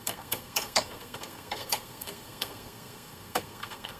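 Irregular small clicks and ticks of needle-nose pliers working at the plastic fork clip of the 2003 VW Passat's hood-release cable, about a dozen scattered sharp clicks as the clip is pried and spread.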